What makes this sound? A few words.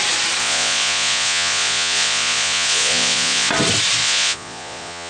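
steamer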